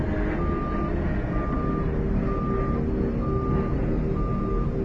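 A vehicle's reversing alarm beeping steadily, about one beep a second, over the low rumble of an engine.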